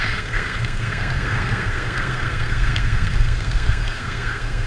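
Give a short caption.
Skis hissing and scraping over packed snow during a downhill run, the sound swelling and fading, over a continuous low rumble of wind on the action camera's microphone.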